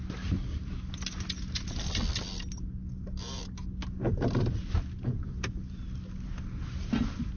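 Metallic rattling, clicks and knocks of fishing rods and gear being handled in a fishing boat, over a steady low hum. There is a dense stretch of rattling about a second in and two loud knocks near the end.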